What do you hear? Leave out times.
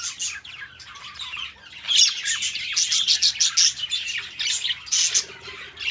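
A flock of budgerigars chirping and chattering together, many calls overlapping in a continuous stream with a few brief lulls.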